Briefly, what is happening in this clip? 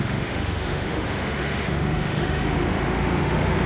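Go-kart's small four-stroke petrol engine running hard, heard from on board the kart, its pitch rising and falling with the throttle through the corners.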